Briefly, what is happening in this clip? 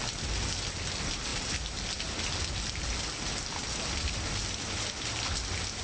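Steady rain falling on trees, grass and pavement: a dense, even hiss, with a low rumble underneath.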